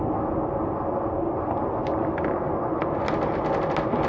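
Dark ambience soundscape: a steady low rumble with scattered sharp crackles and pops, which come thicker about three seconds in.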